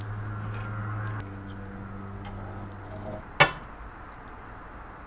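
A few light ticks and one sharp clink of kitchenware about three and a half seconds in, over a steady low hum that stops just before the clink.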